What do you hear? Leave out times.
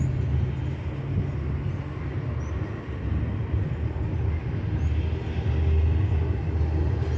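Double-stack container well cars of a freight train rolling past, with a steady rumble of steel wheels on the rails.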